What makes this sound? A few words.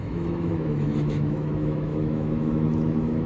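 vehicle engine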